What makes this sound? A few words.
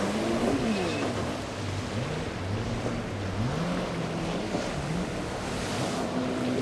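outboard motor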